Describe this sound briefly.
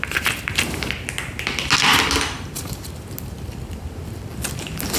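Slime being squeezed out of a soft plastic mold and stretched by hand: irregular sticky clicks and crackles.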